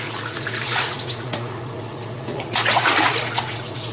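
Water poured from a plastic jug into bath water, running steadily, then a short burst of loud splashing about three seconds in as a baby slaps the water with its hands.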